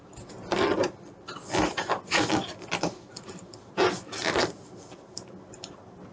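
A rubber party balloon being handled and tied off: short, irregular bursts of rubber rubbing and stretching against fingers.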